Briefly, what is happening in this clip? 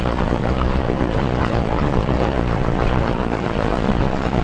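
Steady, rough outdoor noise, heaviest in the low end and flecked with many small ticks, picked up by a camera carried on foot across tiled pavement.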